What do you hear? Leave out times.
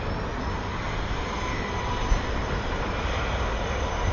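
A JetBlue twin-engine jet airliner touching down and rolling out on the runway.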